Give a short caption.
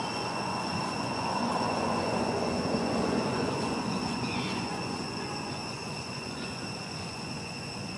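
Steady high-pitched drone of forest insects over a background hiss.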